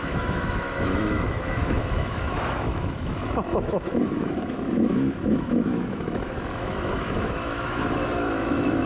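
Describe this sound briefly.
Off-road motorcycle engine under way, its pitch rising and falling again and again as the throttle opens and closes over the track.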